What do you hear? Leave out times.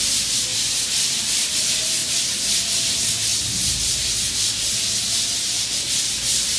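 Sandpaper on sanding blocks rubbed over dried wall putty by hand to level it, in quick back-and-forth strokes that make a steady scratchy hiss.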